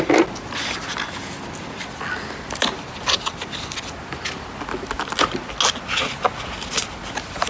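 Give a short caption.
Scattered sharp clicks, taps and light rustles of hands handling a small wooden slatted crate and its cardboard packaging.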